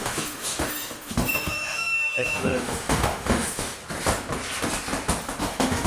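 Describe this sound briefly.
Boxing gloves thudding on gloves and bodies during sparring, an irregular run of punches and scuffing feet on the ring floor.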